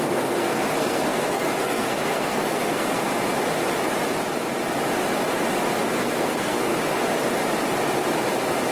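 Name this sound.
aircraft cabin noise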